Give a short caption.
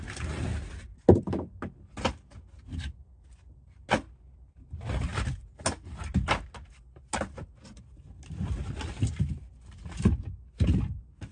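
Split firewood logs set down one after another into a fabric-sided collapsible wagon, knocking against each other in a string of separate clunks.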